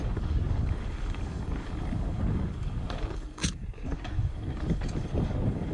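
Wind buffeting the microphone over the rattle and clatter of a mountain bike rolling over a dirt trail and onto wooden boardwalk planks, with a sharp knock a little past halfway.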